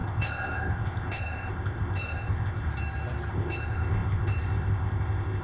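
Metro-North Hudson Line diesel push-pull train pulling out, its bell ringing a little more than once a second over a steady low engine rumble. The bell fades out about four seconds in.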